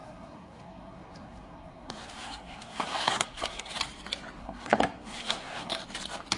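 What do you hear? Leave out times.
Cardboard packaging being handled: rustling and scraping of the cardboard box and its insert, with a few sharp taps as the plastic diagnostic interface is set into its tray.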